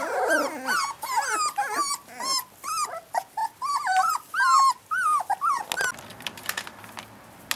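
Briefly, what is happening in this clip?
Four-week-old puppies whimpering and yipping as they play, many short high calls that rise and fall, overlapping one another.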